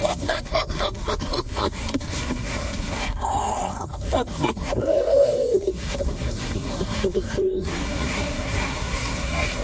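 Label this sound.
woman's voice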